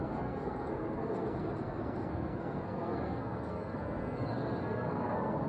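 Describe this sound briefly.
Jet noise from an Airbus A380-861's four Engine Alliance GP7200 turbofans, heard from the ground as the airliner passes overhead on approach with its gear down.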